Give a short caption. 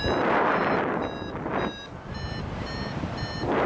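Paragliding variometer beeping.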